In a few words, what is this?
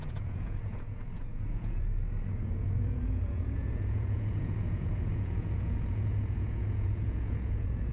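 tractor engine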